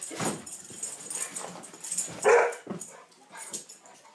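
Two dogs at play: one loud, sharp bark about two and a half seconds in, with a scatter of quieter short dog noises before and after it.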